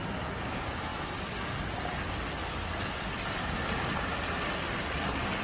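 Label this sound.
fountain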